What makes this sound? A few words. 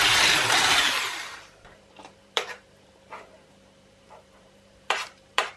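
hand mixer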